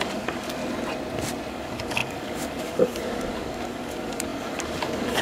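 Light clicks and taps of handling as multimeter probes and fingers work among the resistors and wiring of an old valve radio chassis, the sharpest click about three seconds in, over a faint steady hum.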